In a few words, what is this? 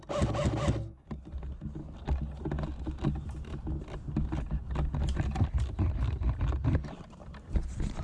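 airsoft gun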